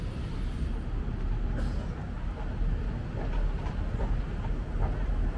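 Steady low rumble of city background noise.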